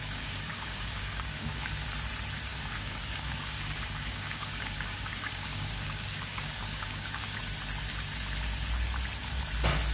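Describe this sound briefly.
Samosas deep-frying in hot oil in an aluminium kadhai over medium heat: a steady crackling sizzle like rain.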